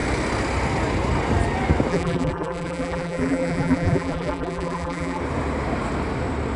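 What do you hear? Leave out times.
Double-decker bus engines rumbling steadily as buses pull past at close range, over general city traffic noise.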